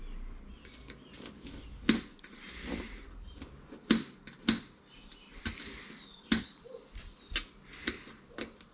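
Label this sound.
tool handling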